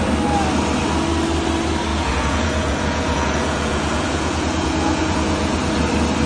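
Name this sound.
tractor engine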